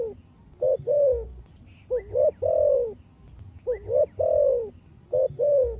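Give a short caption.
Spotted dove cooing.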